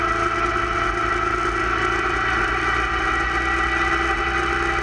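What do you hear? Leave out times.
Motorcycle engine running steadily while riding along, heard from the rider's own bike.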